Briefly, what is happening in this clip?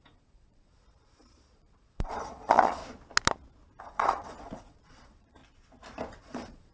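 Small metal engine parts being handled and clinking against each other and the crankcase.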